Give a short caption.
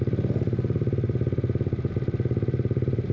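Several 90 cc pit bike engines running in a steady drone.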